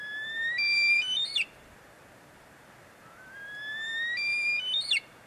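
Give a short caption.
Male Caucasian snowcock singing two songs.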